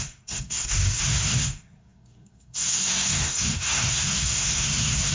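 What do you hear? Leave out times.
Compressed-air blow gun blowing fine metal shavings off a radius-arm bush reamer. There is a short blast.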